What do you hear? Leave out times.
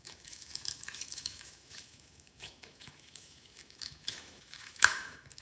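Hands handling plastic toys and small crunchy add-ins over glass trays of slime: scattered clicks, crinkling and rustling.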